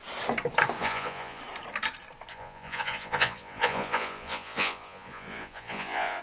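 Handling noise from wiring a light switch: copper wires being bent and the switch's metal mounting strap and screw terminals knocking together, giving irregular small clicks and rustles.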